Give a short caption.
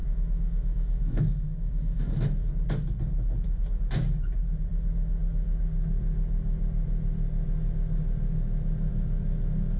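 Komatsu PC70 mini excavator's diesel engine running steadily under travel.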